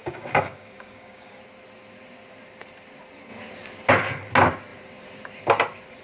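Short knocks and clacks from parts being handled on a workbench, in three quick pairs, the loudest about four seconds in.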